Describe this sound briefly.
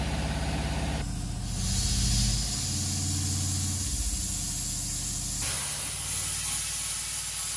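Sandblasting: a steady rushing hiss of abrasive blast over the low, even hum of a running engine.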